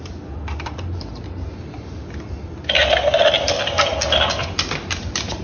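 Scattered light clicks and taps of a Moluccan cockatoo's claws and beak on a hardwood floor as it handles a plush toy. A louder, noisy sound of about two seconds comes a little past the middle.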